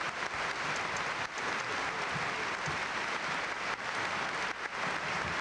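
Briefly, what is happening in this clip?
Theatre audience applauding steadily: a dense wash of many hands clapping.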